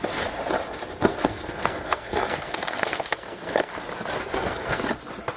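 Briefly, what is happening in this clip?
Crumpled brown packing paper rustling and crinkling steadily as a metal propane regulator is handled and lifted out of it. A few sharper knocks stand out.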